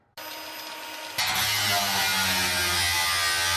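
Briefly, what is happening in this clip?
A small handheld power tool working on the steel lid of a drum.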